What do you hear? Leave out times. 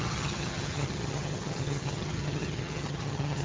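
Steady street-traffic rumble with motorcycle engines, heard from a moving horse-drawn andong carriage.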